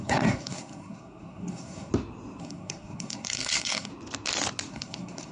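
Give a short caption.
Kaldheim draft booster pack's foil wrapper crinkling and tearing as it is ripped open. The noise comes in two stretches.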